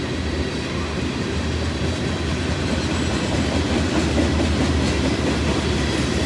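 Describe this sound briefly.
Freight train cars rolling past in a steady rumble of steel wheels on rail, with faint thin high squeals from the wheels.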